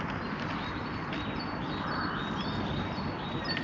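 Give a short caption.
Outdoor ambience that starts after a moment of silence: a steady background hiss with small birds chirping over and over.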